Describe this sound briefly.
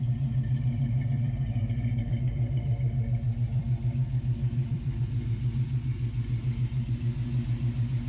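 1970 Chevrolet C-10's 350 V8, with headers and dual Flowmaster-style mufflers, idling steadily with an even exhaust pulse.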